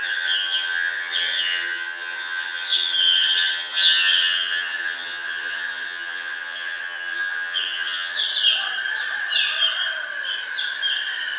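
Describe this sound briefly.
Small birds chirping in short repeated calls over a steady high-pitched hiss.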